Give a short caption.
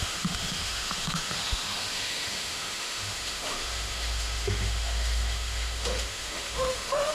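Chopped onions sizzling in hot oil in a metal pot.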